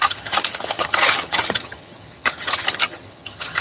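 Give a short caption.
Wrapped tea sachets crinkling as they are handled and laid down one after another.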